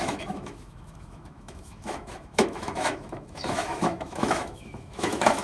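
A long flat strip being worked up and down inside a leaf-clogged downspout, scraping and rubbing against the pipe in several separate bursts, with a sharp knock about two seconds in.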